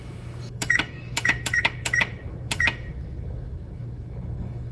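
Electric range's touch control panel beeping as its timer keys are pressed over and over: about seven short high beeps in the first three seconds, then another near the end, over a faint low hum.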